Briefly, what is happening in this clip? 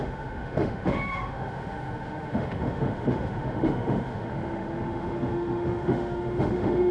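Running sound inside a JR East 209 series 2100 subseries electric train car: a steady rumble with a motor tone that rises slowly in pitch, and repeated clicks from the wheels over rail joints.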